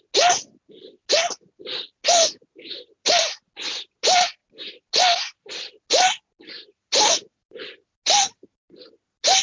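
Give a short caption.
A person's rhythmic forceful breathing in a yoga breathing exercise.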